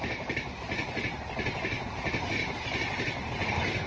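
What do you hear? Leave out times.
Express train of LHB coaches passing close at high speed, about 130 km/h, behind a WAP7 electric locomotive: a loud rush with a rapid, even clatter of wheels over the rail joints.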